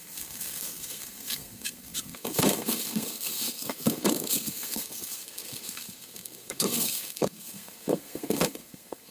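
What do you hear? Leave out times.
A kitchen knife preparing vegetables for fish soup: light scraping as a carrot is peeled.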